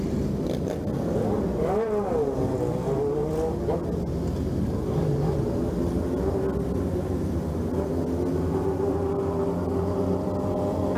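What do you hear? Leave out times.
Motorcycle engines running at low road speed in a large group ride, the Yamaha XJ6 inline-four under the rider loudest.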